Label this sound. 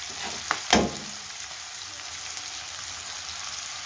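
frying food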